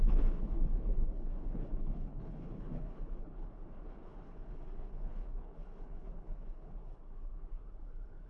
Trains inside the tunnel next to Prague main station